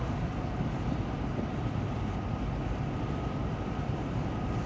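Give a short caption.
Steady road noise inside a car's cabin cruising at highway speed, about 60 mph: a continuous low rumble of tyres and engine with a wash of wind.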